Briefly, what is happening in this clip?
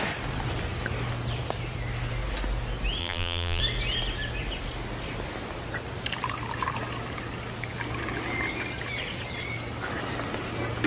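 Forest ambience with songbirds singing: short runs of quick notes stepping down in pitch, repeated several times, and high thin chirps, over a steady outdoor background noise with a few faint clicks.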